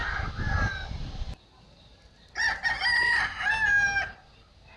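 A rooster crows once, a drawn-out crow of under two seconds that starts about two and a half seconds in. Before it, a low rumble on the microphone cuts off abruptly about one and a half seconds in.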